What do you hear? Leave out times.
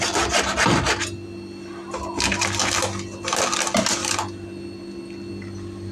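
Kitchen knife sawing through crisp baked lavash rolls on a baking tray: crunchy scraping in a series of bursts with pauses between them.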